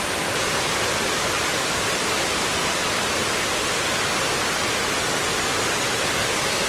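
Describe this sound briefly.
Rocky mountain stream rushing over boulders in small waterfalls and cascades: a steady, even rush of white water.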